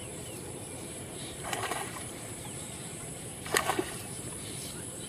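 Water splashing briefly twice, about two seconds in and again just before four seconds in, as men wade and haul a seine net through a fish pond, over a faint steady outdoor background.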